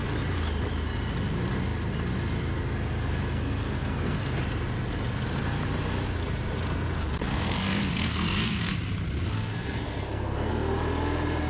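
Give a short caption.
Quad ATV engine running under way, heard from on board, its pitch rising and falling with the throttle.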